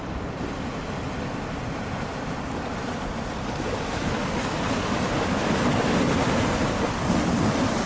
Pedras da Ponta Norte da praia da Lagoinha, Ubatuba - SP, 11680-000, Brasil - Praia da Lagoinha - Pedras da Ponta Norte
Recording performed on the stones of the northern tip of Lagoinha beach. Near the mouth of the river Lagoinha and the beginning of the trail to the beach of Bonete. A TASCAM DR 05 digital recorder was used. Cloudy day with high tide.
Ubatuba - SP, Brazil, 26 August 2018, 13:00